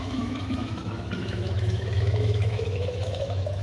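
Water poured in a steady stream from a stainless-steel kettle into a narrow-necked glass bottle, the filling tone rising in pitch as the bottle fills up.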